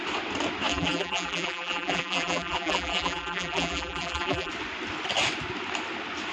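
Scissors snipping through a brown paper mailer bag while the paper crinkles and rustles in the hands, in short irregular crackles; one sharper, louder crackle about five seconds in.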